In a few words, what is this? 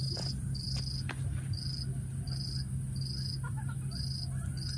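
insect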